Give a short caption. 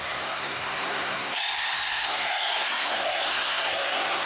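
A cordless drill with a round brush attachment scrubbing a foam-soaked carpet car floor mat: a steady scrubbing hiss under a motor whine that shifts in pitch in steps and drops step by step in the later part.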